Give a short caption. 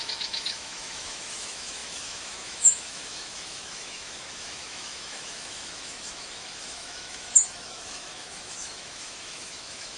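Night nature ambience.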